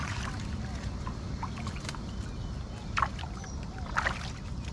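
Water splashing and sloshing as fish thrash inside a collapsible fish trap being handled in the shallows, over a steady low rumble. Sharp splashes come about two, three and four seconds in, the loudest about three seconds in.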